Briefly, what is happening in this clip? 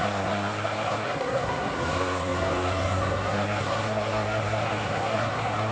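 Heavy diesel earthmoving machinery running steadily under load.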